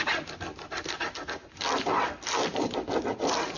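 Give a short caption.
A rub-on furniture transfer being burnished onto the painted screen: a tool rubbed quickly back and forth over the transfer sheet in rapid scraping strokes.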